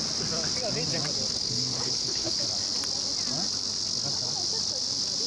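Cicadas buzzing steadily in a continuous high-pitched summer chorus, with faint distant voices beneath.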